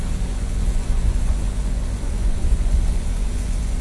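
A heavy engine idling with a steady low hum, under a constant hiss of wind.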